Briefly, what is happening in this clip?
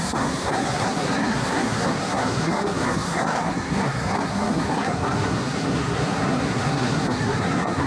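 Steam locomotives 263 (SECR H class 0-4-4T) and 592 (SECR C class 0-6-0) double-heading a departing train.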